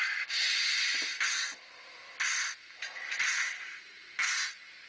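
Sound decoder in a Minitrix S36 N-scale model steam locomotive playing steam-engine exhaust. There is a longer hiss of steam in the first two seconds, then short chuffs about once a second, as for a locomotive moving slowly.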